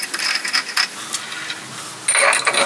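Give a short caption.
Hex key turning socket-head cap screws into steel and cast-iron parts: small metallic clicks and scrapes as the key works in the screw heads.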